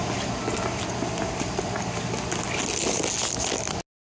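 Footsteps on a concrete warehouse floor over the steady hum of refrigerated display cases, with a louder rustling stretch about two and a half seconds in. The sound cuts out abruptly just before the end.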